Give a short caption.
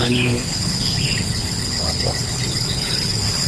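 Steady high-pitched drone of insects, with scattered faint short chirps over a low background rumble.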